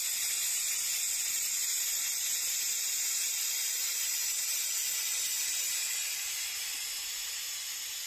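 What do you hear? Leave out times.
Steady, loud hiss of air from a hand-held air tool on a red hose.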